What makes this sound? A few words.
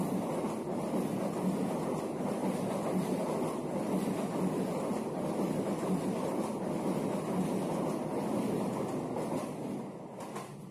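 train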